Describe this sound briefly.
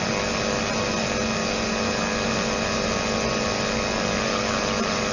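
Ultrasonic tank running: water in a plastic container driven by an ultrasonic transducer gives off a steady hum and hiss made of many fixed tones, the audible side of the ultrasound agitating and cavitating the water.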